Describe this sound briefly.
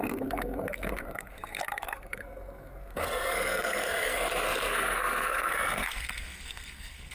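Seawater splashing and rushing over an action camera's housing as it is dragged through the waves, dipping under and breaking the surface.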